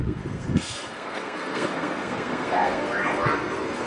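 Muffled knocks and rustling from handling in the first second, then a low background with a brief faint high-pitched child's voice about a second in and faint voice sounds near the three-second mark.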